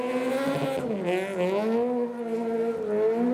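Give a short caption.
Peugeot 208 rally car engine under hard throttle on loose gravel.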